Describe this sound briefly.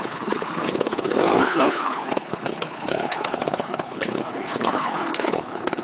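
Trials motorcycle engine running throughout as the rider works over a rock section.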